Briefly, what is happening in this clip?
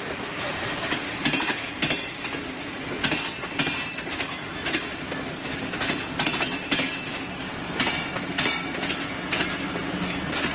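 Passenger railway coaches rolling slowly past close by, their wheels clicking and clacking irregularly over rail joints and points as the train pulls out.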